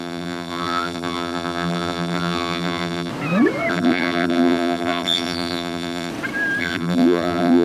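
Killer whale calls: a run of wavering squeals and whistles. About three and seven seconds in come two groups of three quick rising calls, each ending in a held note.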